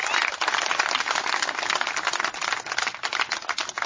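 A crowd of wedding guests applauding the newlyweds' kiss, dense clapping that thins out and gets quieter toward the end.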